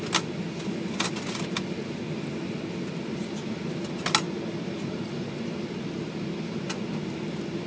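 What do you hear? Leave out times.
Steady low cabin drone of a Boeing 737-800's CFM56-7B jet engines at taxi power, heard from inside the passenger cabin while the aircraft rolls along the taxiway.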